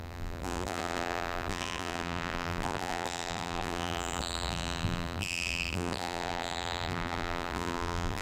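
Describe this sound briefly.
Squash rally.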